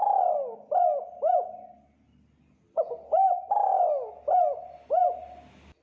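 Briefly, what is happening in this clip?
Spotted dove (tekukur) cooing.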